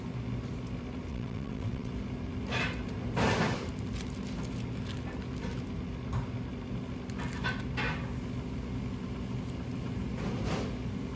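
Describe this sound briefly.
Steady low hum of commercial kitchen machinery, with a few short crinkles and knocks as plastic film is pulled off raw tuna blocks on a plastic cutting board.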